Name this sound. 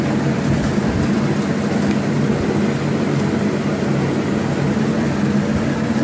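hum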